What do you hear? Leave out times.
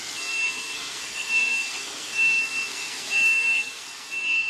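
High-frequency PVC soft-crease box welding machine running.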